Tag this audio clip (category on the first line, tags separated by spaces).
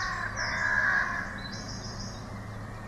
Soundscapes > Nature
natural-soundscape field-recording nature soundscape phenological-recording alice-holt-forest raspberry-pi meadow